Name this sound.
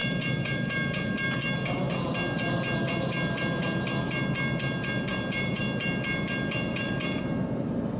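crossing bell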